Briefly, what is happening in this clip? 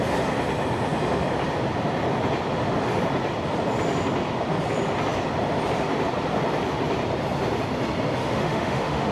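Container freight train passing close at speed: a loud, steady rumble and clatter of wagon wheels on the rails.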